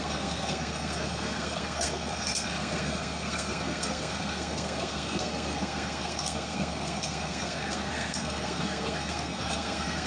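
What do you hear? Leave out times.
Holland truck-mounted flash-butt rail welding machine running steadily through an automatic weld: a constant hum from the machine and its generator.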